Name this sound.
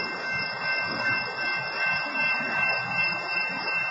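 crossing bell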